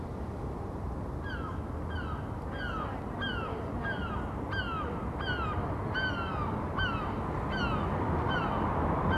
Contención Island Day 26 outer west - Walking to the sounds of Contención Island Day 26 Saturday January 30th
The Drive Westfield Drive Elmfield Road Richmond Mews
The small estate
no pavements
neat modernity
Cars pulse along the road behind me
A sparrowhawk
mobbed by a Herring Gull
circles
spins away
to drop into an old tree